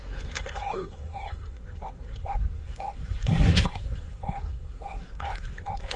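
Water splashing and trickling off a sand scoop being worked in shallow river water, with a louder splash about three and a half seconds in. A metal detector beeps repeatedly at one steady mid pitch from about half a second in, signalling a metal target in the scoop.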